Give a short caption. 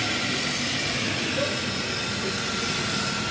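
De Havilland Canada DHC-6 Twin Otter's twin turboprop engines running as it taxis: a steady rush of engine and propeller noise with several high whining tones over it.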